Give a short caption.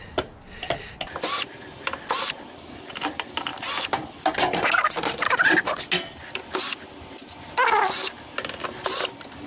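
Metal parts and tools clicking, knocking and clattering as a 1975 Tappan microwave oven is dismantled for scrap, with short squeaks here and there.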